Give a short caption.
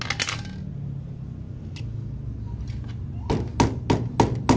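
A hammer tapping a new rubber footrest onto a Honda Wave 100 footpeg.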